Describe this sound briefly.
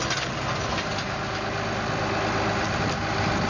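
Ford 8670 farm tractor's diesel engine running steadily while pulling a homemade cover-crop roller, with scattered metallic clanks and knocks.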